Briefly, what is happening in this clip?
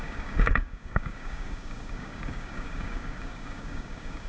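Riding noise picked up by a camera mounted on a moving bicycle.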